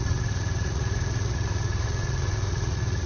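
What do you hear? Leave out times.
Cold carbureted ATV engine running steadily at a held, slightly raised RPM while it warms up.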